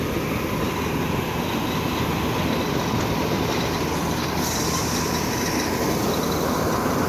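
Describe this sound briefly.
Rice combine harvester running steadily, its engine and threshing machinery making a loud, continuous mechanical din while it unloads threshed rice grain through its auger spout.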